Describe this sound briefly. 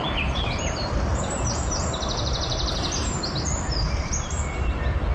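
Several small songbirds singing and chirping.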